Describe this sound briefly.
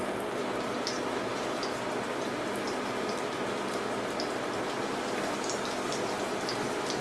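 Breaded veal cutlets sizzling in hot vegetable oil in a frying pan as they are laid in one after another.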